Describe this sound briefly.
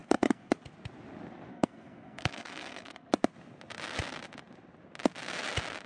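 Display fireworks: aerial shells bursting in quick, irregular succession, many sharp bangs close together.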